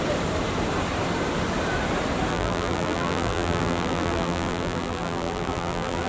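A steady, even rushing noise with no distinct events, coming in fuller just after the start.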